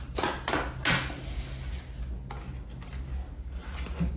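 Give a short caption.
Tarot cards shuffled by hand.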